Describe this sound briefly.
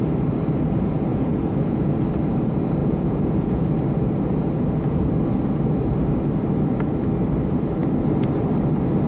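Airbus A319 cabin noise while taxiing: the jet engines running at taxi power, heard inside the cabin as a steady low hum with a few faint clicks.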